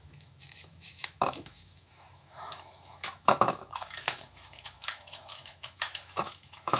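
Irregular clicks, soft knocks and rustling from objects being handled close to the microphone, with the loudest knocks about three and a half seconds in and near the end.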